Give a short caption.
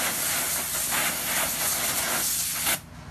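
3500 PSI pressure washer jet blasting a block of wood.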